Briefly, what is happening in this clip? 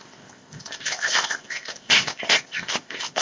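A 2020 Topps Chrome trading-card pack's wrapper being torn open and crinkled: a string of short crackles.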